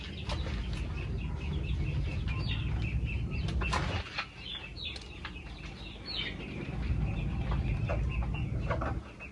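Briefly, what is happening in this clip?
Green plastic mesh netting rustling and flapping as it is pulled and hung over a slatted bamboo coop wall, with scattered clicks and scrapes from handling.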